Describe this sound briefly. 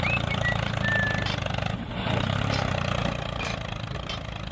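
A tractor engine running steadily.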